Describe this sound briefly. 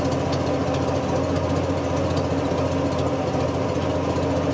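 Daimler Ferret scout car's Rolls-Royce six-cylinder petrol engine running steadily at an even pitch, with no revving.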